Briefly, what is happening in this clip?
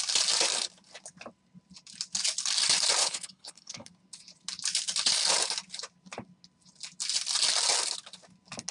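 Foil wrappers of Upper Deck hockey card packs being torn open and crinkled by hand, one pack after another.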